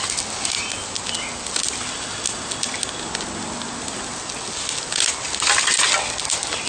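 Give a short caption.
Dry grass tinder and pine kindling crackling and snapping in a metal fire pit as they catch and smoulder, with irregular sharp pops and a few longer rustling bursts.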